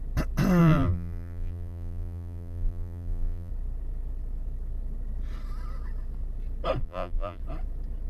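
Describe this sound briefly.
Steady low rumble in a Volvo V40's cabin.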